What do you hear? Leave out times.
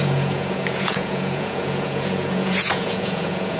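Handling noise.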